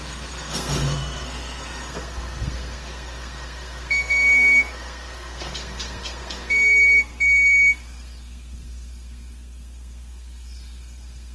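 Ricoh MP C copier's control panel beeping: a short blip and a half-second beep about three and a half seconds in, then two half-second beeps about three seconds later. The machine's background noise drops away just after the last beep.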